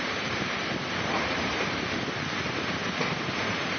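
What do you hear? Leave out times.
Rushing stream water mixed with the steady drone of excavators' diesel engines working in the stream bed, with wind buffeting the microphone.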